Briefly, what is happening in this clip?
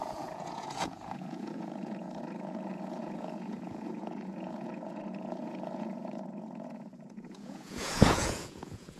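Footsteps of boots on thin new ice.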